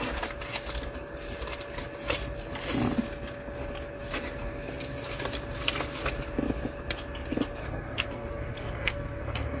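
A person biting and chewing a soft taco close to the microphone, with scattered small clicks and crinkles from the foil wrapper. A faint steady hum runs underneath.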